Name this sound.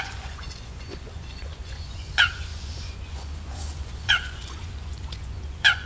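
water splash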